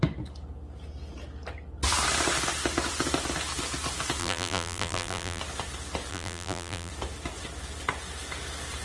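A hot clothes iron pressed onto a wet towel: the water sizzles and hisses into steam with a dense crackle, starting suddenly and slowly dying away, as the steam is driven into a dent in engineered wood flooring to swell it back up. A single knock comes shortly before.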